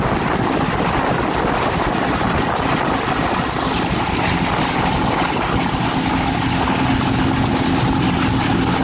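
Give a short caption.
Speedboat engine running steadily under way, with water rushing and spraying past the hull. The engine note shifts a couple of times.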